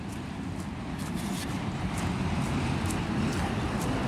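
Road traffic on a wet road: a pickup truck approaching and growing louder, over a steady low rumble.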